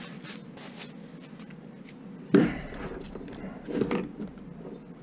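Bubble-wrap bag crinkling and rustling as a LiPo battery pack is pulled out of it, with one sharp knock about two seconds in.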